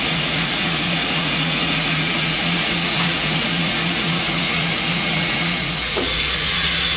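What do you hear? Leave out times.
A few quick light hammer taps.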